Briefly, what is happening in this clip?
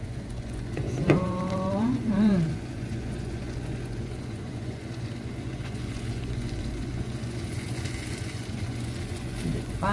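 Vegetable omelette egg mixture frying in a nonstick pan over a low gas flame, a steady gentle sizzle.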